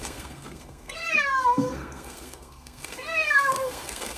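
Domestic cat meowing twice, each a drawn-out call that falls in pitch.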